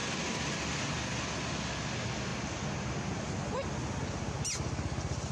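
Steady outdoor background noise with a low, fast throb like a motor running nearby. Two short rising chirps cut through it about three and four seconds in.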